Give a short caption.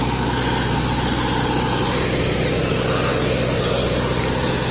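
Grégoire grape harvester's diesel engine running steadily and loudly at close range, with a dense mechanical hiss and rattle over the low engine note.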